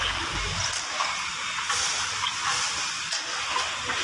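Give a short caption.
Concrete pump working on a floor slab pour: a steady hiss with a few scattered knocks.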